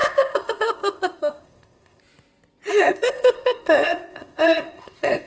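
A woman laughing in quick, falling-pitched bursts, pausing for about a second, then laughing again through the last few seconds.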